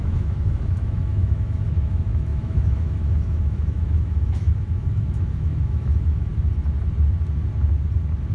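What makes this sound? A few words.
jet engine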